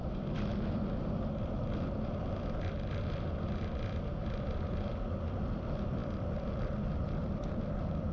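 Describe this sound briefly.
Steady wind rush and road rumble from riding a bicycle, heard on the rider's camera microphone.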